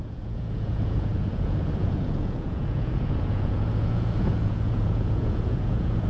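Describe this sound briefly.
Wind buffeting the microphone over the steady low rumble of a moving vehicle.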